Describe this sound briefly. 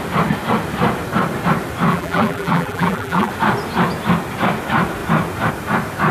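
Caledonian Railway steam locomotive pulling away.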